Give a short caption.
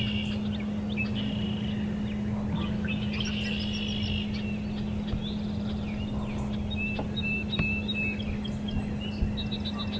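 Wild turkey tom gobbling amid many short songbird chirps, over a steady low hum.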